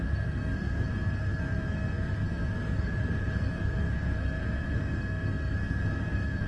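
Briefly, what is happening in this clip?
Steady helicopter drone heard from on board: a low rumble with several constant high whining tones, unchanging.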